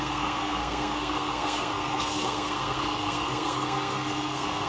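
Steady background hum and hiss with a constant low tone, the running noise of a machine such as an air conditioner or fan.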